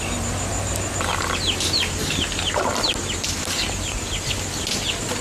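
Chickens clucking, with small birds chirping around them and two sharp clicks about half a second apart a little past the middle.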